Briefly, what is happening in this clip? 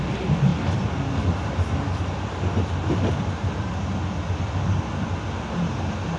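Interior running noise of a Hannover-built TW 6000 tram in motion: a rumble of wheels on the rails with a faint steady whine.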